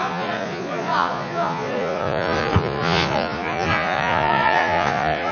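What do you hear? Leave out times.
Players' voices calling out across a rugby pitch.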